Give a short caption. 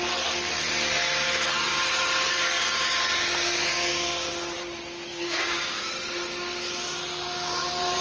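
Eachine Novice-I 75 FPV whoop drone in flight, its small brushless motors and ducted propellers whining and buzzing.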